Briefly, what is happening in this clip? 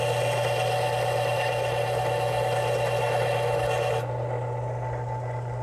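Belt sander grinding the steel rear of a 1911 pistol's slide and frame, knocking down the high extractor and ejector so they sit level with the slide. The motor hums steadily.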